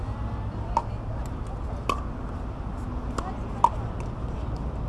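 Pickleball paddles striking the hollow plastic ball: a series of sharp pops, each with a brief ring, the loudest about four seconds in, over a steady low rumble.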